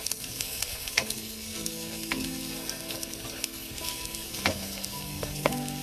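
Minced garlic sizzling in hot oil in a frying pan as it is sautéed toward golden brown, stirred with a wooden spatula that gives a few sharp clicks against the pan.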